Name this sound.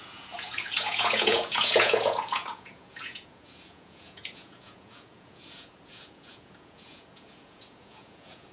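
safety razor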